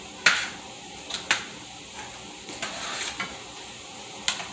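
Kitchen knife chopping onion on a plastic cutting board, a few sharp chops about a second apart, over a steady sizzle of food frying in a pan. Near the end comes the loudest clatter, as the chopped onion is scraped from the board into the pan.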